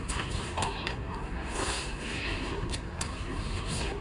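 Close-up eating sounds: chewing food, with a handful of short light clicks of chopsticks against a porcelain bowl.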